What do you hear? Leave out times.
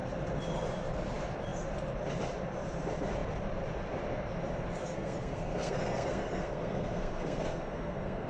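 Local train running along the line, heard from inside the carriage.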